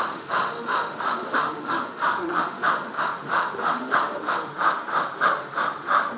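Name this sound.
model locomotive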